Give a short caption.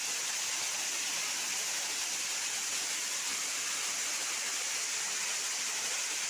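Small waterfall pouring over rocks and splashing into a pool below.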